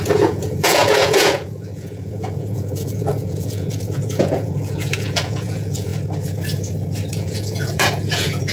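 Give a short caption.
Plates and cutlery being handled: scattered clinks and knocks.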